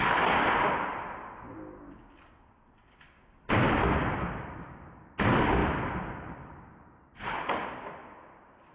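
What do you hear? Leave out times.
Four shotgun shots inside an indoor range, each a sharp blast with a long echoing tail.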